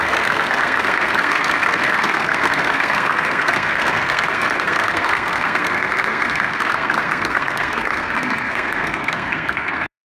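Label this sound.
applause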